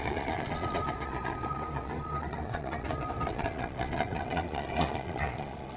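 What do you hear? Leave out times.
Cat D8T crawler dozer's diesel engine running under work while its backup alarm gives three long beeps, the last cut short, as it reverses.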